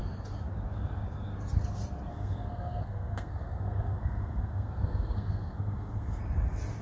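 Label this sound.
paper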